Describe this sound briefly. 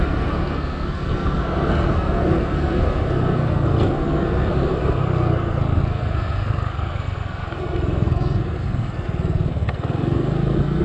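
Motor scooter riding along, heard from the scooter itself: its small engine running with a heavy low rumble of road and wind noise, the engine note rising briefly a couple of times.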